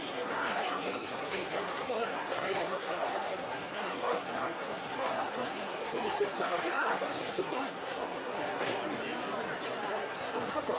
L'Aquila, Piazza Chiarino - 2017-06-08 05-Pzza Chiarino
L'Aquila AQ, Italy